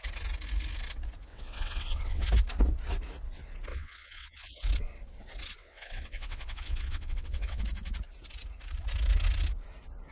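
Hand sanding with 180-grit sandpaper, rubbing strokes over painted wood to take off excess cured epoxy at a glued chair joint. There are brief pauses about three and a half and five and a half seconds in, and a low rumble runs underneath.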